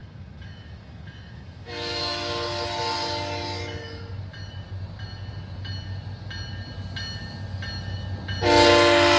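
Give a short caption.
SunRail commuter train's horn sounding as it approaches a grade crossing.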